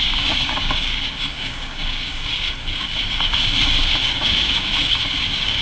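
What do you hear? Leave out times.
Steady rush of wind and water around a sailboat under sail in rough open sea, with a low rumble of wind buffeting the microphone and a hiss of spray and wash that swells and eases with the waves.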